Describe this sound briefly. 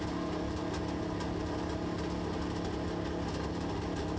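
Dirt late model race car's V8 engine running steadily, heard on the in-car camera.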